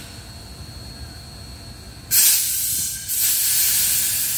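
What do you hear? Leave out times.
DART 8100-class electric train standing at the platform with a steady low rumble, broken by two bursts of compressed-air hiss.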